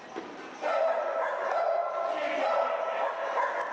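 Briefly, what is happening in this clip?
Dogs barking and yipping almost without a break, with people's voices mixed in.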